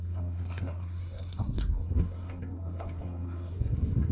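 Small waves lapping and splashing against a small aluminium fishing boat's hull, over a steady low hum, with scattered light clicks.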